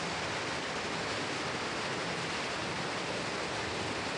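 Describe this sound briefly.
Spa pool water jets churning the water: a steady, loud rush of water that does not let up.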